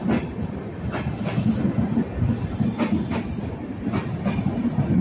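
Passenger train pulling out of a station, its coaches rolling past with a steady rumble and wheels clacking over rail joints about once a second.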